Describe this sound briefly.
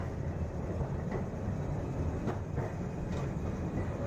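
Kolkata electric tram running along its track, heard from on board.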